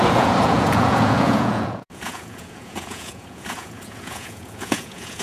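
Street traffic noise for about two seconds, cut off abruptly. Then, much quieter, a few scattered footsteps on a dirt trail.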